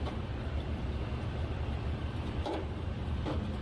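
Steady low hum with two short knocks, about two and a half and three and a half seconds in, as a part is handled.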